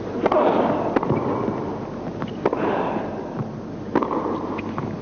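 Tennis rally: a racket strikes the ball with a sharp pop every second or two, with fainter ball bounces between, each hit ringing briefly in the arena.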